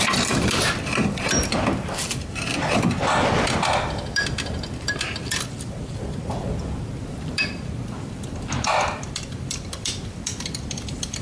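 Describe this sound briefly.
Flat-blade screwdriver prying a Mercedes E350 front brake caliper outward to push the caliper piston back: irregular metallic clicks and scrapes of the blade against the caliper and brake pad.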